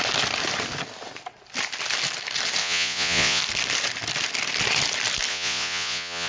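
Paper fast-food bag and burger wrapper crumpling and crinkling as a burger is pulled out and unwrapped, with a brief lull just before one and a half seconds in.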